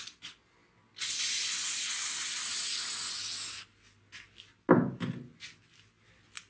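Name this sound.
sandpaper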